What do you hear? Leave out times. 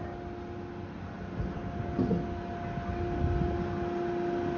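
Heavy construction machinery running: a low rumble with a steady whine.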